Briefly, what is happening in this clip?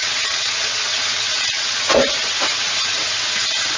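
Chicken pieces sizzling in a frying pan.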